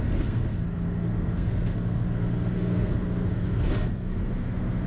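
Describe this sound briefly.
Supercharged 3800 V6 in a Pontiac Fiero under way.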